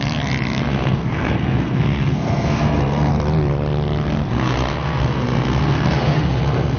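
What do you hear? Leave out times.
Motocross dirt bike engines revving hard and dropping back as the bikes race past, the pitch rising and falling with each throttle change.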